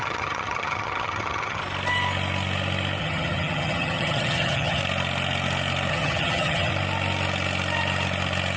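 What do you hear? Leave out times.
Engine running steadily at an even pitch, given as the sound of a model walk-behind tractor.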